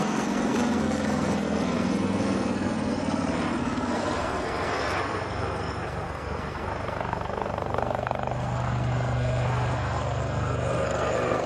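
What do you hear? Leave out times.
HAL Light Combat Helicopter with twin Shakti turboshaft engines flying aerobatic manoeuvres: a continuous rotor beat under a high turbine whine. The sound swells and shifts in pitch as the helicopter sweeps past.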